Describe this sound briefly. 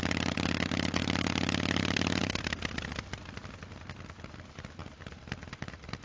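Harley-Davidson Forty-Eight's air-cooled V-twin running through loud Vance & Hines exhausts while being ridden. It pulls under throttle.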